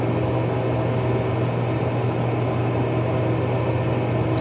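Steady low mechanical hum with an even hiss, unchanging throughout: room background noise from a running machine such as a fan or air handler.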